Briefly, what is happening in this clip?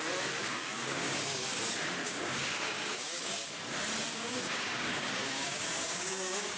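Several motocross dirt bike engines revving hard and dropping back as riders accelerate, jump and corner around the track.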